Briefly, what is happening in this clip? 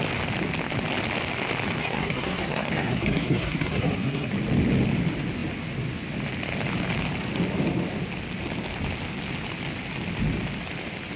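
Heavy rain falling steadily on an umbrella while thunder rumbles.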